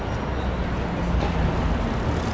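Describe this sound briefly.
Steady street-traffic noise and low road rumble heard from a moving bicycle.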